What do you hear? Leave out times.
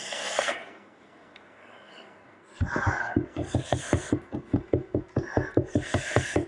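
Sharp hissing and gasping breaths drawn through the mouth, the reaction to a mouth burning from a very hot chili chip.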